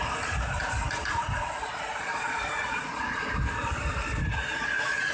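Electric toy train running around its toy track, a steady whir of its small motor and wheels, with a few low bumps.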